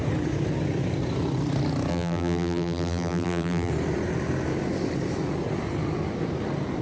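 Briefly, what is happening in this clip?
A pack of quarter midget race cars running laps together, their small single-cylinder engines buzzing in a steady drone that swells and fades as the pack comes round.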